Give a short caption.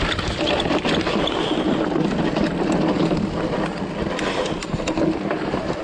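Mountain bike riding down a rough dirt and stone singletrack: tyres rolling and crunching over dirt and stones, with the bike rattling and clattering at each bump.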